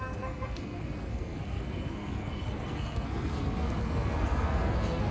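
Low rumble of motor vehicle traffic, swelling louder over the second half.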